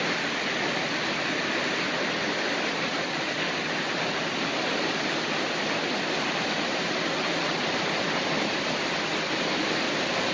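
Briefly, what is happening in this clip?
Factory machinery running steadily, broken by two sudden edits.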